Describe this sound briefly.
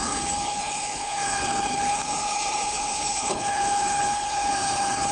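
Yellow pick-and-carry mobile crane running while it carries a suspended transformer, giving a steady high whine over an engine rumble.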